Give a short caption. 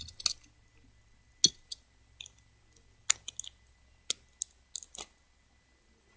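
Plastic Lego bricks clicking as they are pressed together and handled.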